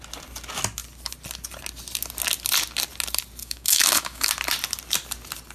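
A trading-card pack's foil wrapper being torn open and crinkled by hand, in short irregular rustles, loudest about four seconds in.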